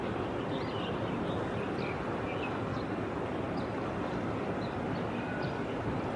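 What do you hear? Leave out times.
Steady distant harbour rumble.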